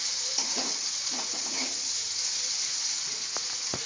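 Sliced onions sizzling in hot oil in a kadhai, stirred with a steel spoon that scrapes through them and clinks against the pan a few times near the end. They are being fried toward golden brown.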